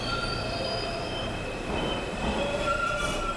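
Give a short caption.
An R160-series New York City subway train pulls into the station and slows, its wheels squealing against the rails over a steady rumble.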